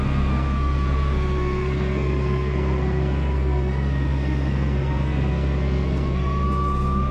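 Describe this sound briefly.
John Deere 60G compact excavator running a Baumalight brush mulcher head.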